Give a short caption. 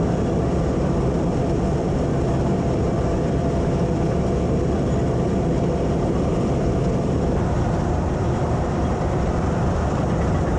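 Cat D8K crawler bulldozer's diesel engine running steadily under load, with the rattle of its steel tracks, loud and unbroken.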